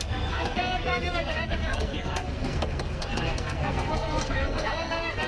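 Voices of several people talking over a steady low rumble of outdoor market background noise.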